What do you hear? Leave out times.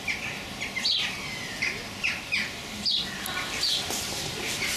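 Small birds chirping: many short, high chirps that each drop quickly in pitch, coming irregularly and sometimes in quick runs of three or four.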